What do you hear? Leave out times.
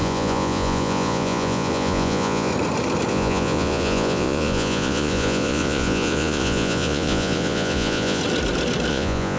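Diesel farm machinery running steadily, a dense, unbroken mechanical noise.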